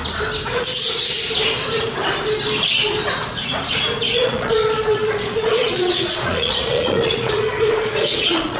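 Courtyard flock of partridges, chickens and pigeons calling and chirping, with a burst of wing flapping about half a second in.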